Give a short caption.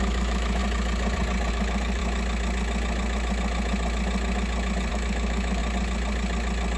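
VW T5 van's engine idling steadily, with a low rumble that the owner puts down to a noisy, worn dual-mass flywheel.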